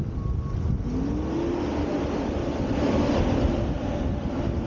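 An engine speeds up about a second in and then holds at a steady, higher speed, over a low rumble of wind on the microphone.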